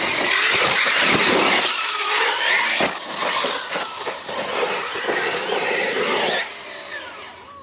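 Arrma Fireteam 6S brushless RC car being driven hard: the electric motor's whine sweeps up and down with the throttle over a steady hiss. It drops off sharply about six and a half seconds in, and a short falling whine comes near the end.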